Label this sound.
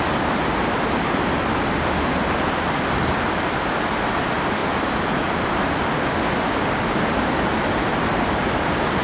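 ocean surf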